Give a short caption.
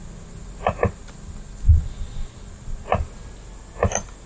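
Computer mouse button clicking.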